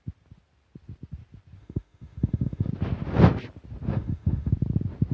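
Alaskan malamute snuffling with its nose pushed into a hole in the soil, close to the microphone: a rapid run of short, low puffs and thuds that starts about a second in, with one louder snort about three and a half seconds in.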